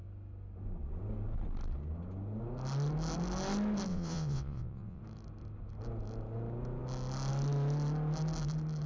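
Toyota KE25 Corolla's 4A-GE twin-cam four-cylinder engine, heard from inside the cabin, running steadily at first and then pulling away hard. About half a second in, the revs climb to a peak, fall away, then climb again and drop off near the end.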